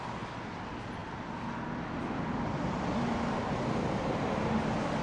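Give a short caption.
Road traffic noise from cars and trucks passing on a motorway: a steady rushing hiss that slowly swells and fades as vehicles go by.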